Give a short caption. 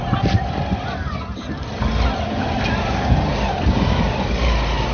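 Motorcycle cargo tricycle's engine running as it rides closer.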